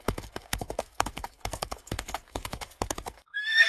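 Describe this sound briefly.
Horse's hooves clip-clopping in a quick, steady run of hoofbeats. The hoofbeats stop, and the horse gives a whinny that falls in pitch. After a pause comes a shorter, rougher breathy call.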